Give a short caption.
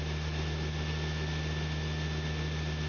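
Single-engine light aircraft's piston engine and propeller heard from inside the cockpit, running steadily at about 2,300 rpm in flight with an even, unchanging hum.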